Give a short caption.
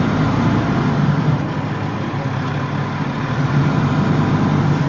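Heavy-haul truck and trailer moving slowly: a steady low engine drone that swells and eases a little over time.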